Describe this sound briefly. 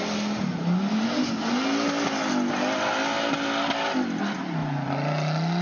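Off-road trial buggy's engine revving hard under load on a steep muddy climb.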